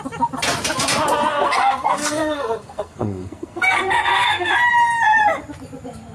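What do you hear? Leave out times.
Boston Roundhead gamecocks crowing.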